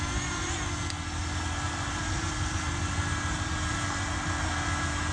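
Parrot Anafi quadcopter's rotors humming steadily in flight, a held whine whose pitch wavers briefly about half a second in, over low wind rumble on the microphone.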